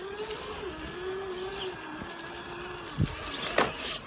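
Traxxas TRX-4 RC rock crawler's electric motor and geartrain whining at low crawling speed, the pitch dipping and rising as the throttle is fed in over the rocks. A thud a little after three seconds in and a sharp knock just after it, the truck bumping against rock.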